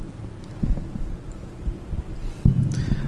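A few dull low thumps and one sharp click about two and a half seconds in, typical of a microphone being handled before use. A man then says "Hi" into it right at the end.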